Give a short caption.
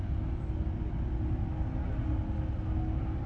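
Skid steer loader's diesel engine running steadily while the machine works in a dirt pit.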